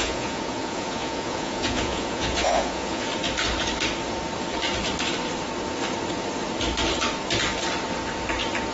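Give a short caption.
Computer keyboard typing: faint, irregular keystrokes spaced out as a line of code is typed slowly.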